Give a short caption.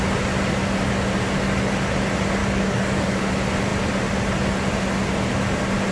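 A steady, even rushing noise with a constant low hum underneath, unchanging throughout.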